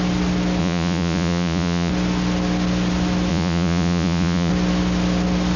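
Steady electrical hum with an even hiss behind it, unchanging throughout, with no other sound.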